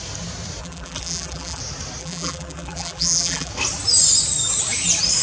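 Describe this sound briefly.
Long-tailed macaque squealing.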